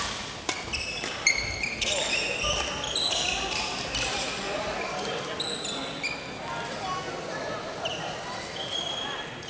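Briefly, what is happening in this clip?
Badminton play in a large echoing sports hall: rackets striking the shuttlecock in sharp irregular cracks, and sneakers squeaking on the wooden court many times, over a steady background of many voices.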